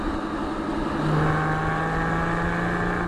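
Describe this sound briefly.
2006 Porsche 911 Carrera 4's 3.6-litre flat-six engine and exhaust running at highway cruise, heard close to the exhaust, with several short surges in the engine note where the throttle is opened.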